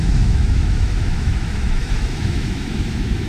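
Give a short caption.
Surf washing up the beach as a steady hiss of foam and small breaking waves, under a low rumble of wind buffeting the camera microphone.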